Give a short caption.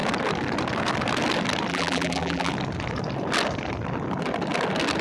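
Royal Enfield Bullet motorcycle's single-cylinder engine running steadily under way, with wind buffeting the microphone.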